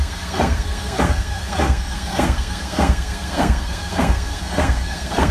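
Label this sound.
engine cranking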